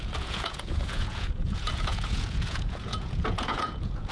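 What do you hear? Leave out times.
Plastic wrapping crinkling and rustling as a packed inflatable dinghy is handled and unwrapped, with many short crackles, over a steady low rumble of wind on the microphone.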